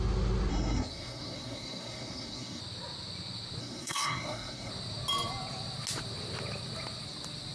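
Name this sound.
frying pan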